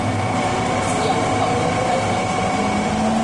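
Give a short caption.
MTR M-Train electric metro train pulling away and accelerating.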